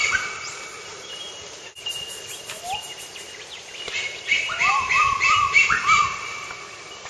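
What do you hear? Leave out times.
Wild birds singing.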